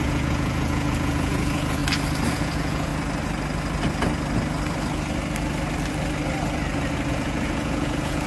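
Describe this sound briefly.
Mitsubishi Colt L300 pickup's diesel engine running steadily at low revs as it crawls slowly through mud, growing gradually fainter as it moves away.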